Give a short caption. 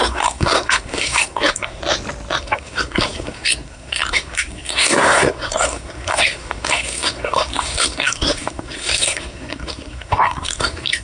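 Close-miked chewing and crunching of a mouthful of rice and curry eaten by hand, with irregular crunches and wet mouth clicks.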